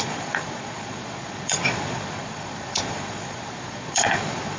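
Computer mouse button clicking a handful of times at irregular intervals, with a quick cluster of clicks about four seconds in: clicks placing the corners of rectangles in a drawing program.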